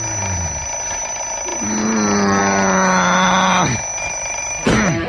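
Bedside alarm clock buzzing steadily on a high tone, with a low drawn-out tone through the middle. It stops with a sharp click near the end as it is switched off.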